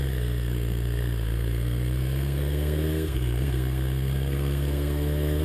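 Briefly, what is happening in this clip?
2007 Suzuki GSX-R 1100 cc inline-four sportbike engine ticking over.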